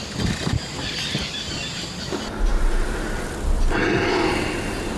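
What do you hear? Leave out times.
Mostly quiet.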